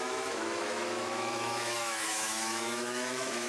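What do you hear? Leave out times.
Several MotoGP bikes' four-cylinder engines held at high revs on the starting grid, their pitches holding steady and shifting in steps.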